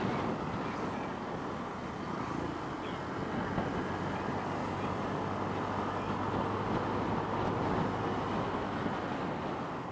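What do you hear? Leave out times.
Motorcycle riding steadily along a road: wind rushing over the microphone over the engine and tyre noise.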